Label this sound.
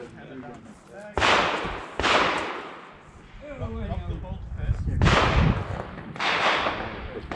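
gunshot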